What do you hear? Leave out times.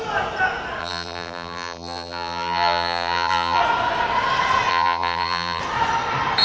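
A basketball being dribbled and bouncing on a hardwood gym floor during live play, with players' voices calling out, echoing in a large gymnasium.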